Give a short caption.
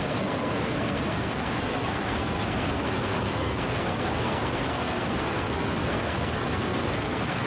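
Steady rush of water pouring over a small waterfall and running through a shallow rocky river.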